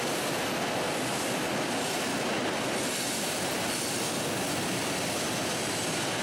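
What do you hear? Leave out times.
Freight cars of a CSX manifest train rolling across a steel truss trestle: a steady loud rumble and rattle of wheels on the rails and bridge deck.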